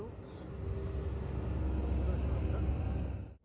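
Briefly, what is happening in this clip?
Vehicle engine running with wind and road noise, as heard from a moving vehicle on a mountain road.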